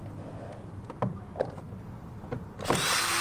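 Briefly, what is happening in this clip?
An 18-volt cordless drill-driver undoing a Torx screw underneath a car door card: a few light clicks and knocks.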